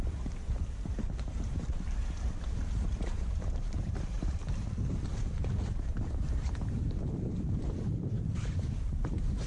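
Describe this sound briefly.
Wind buffeting the camera microphone in a steady low rumble, with scattered clicks of footsteps on bare rock.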